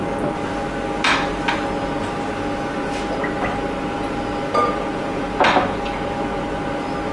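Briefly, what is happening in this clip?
A metal ladle dipping into a tall metal pot and pouring water into a steel baking tray to make a bain-marie.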